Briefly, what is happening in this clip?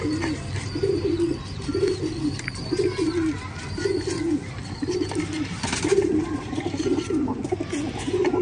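Pigeons cooing.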